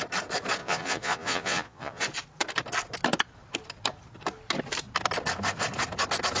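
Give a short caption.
Ratchet wrench clicking in rapid runs as the bolts of a trunk lid's key lock and latch are backed off. Tools scrape and tap on the sheet-metal lid between runs.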